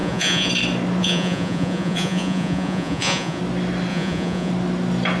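Knife and fork clinking and scraping against a ceramic plate while cutting a baked empanada: about six sharp clinks, the loudest a little over two and a half seconds in, over a steady low hum.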